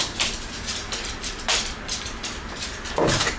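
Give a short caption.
Metal baking pan being pulled out of an oven with a tea towel and set down: metal scraping and clattering.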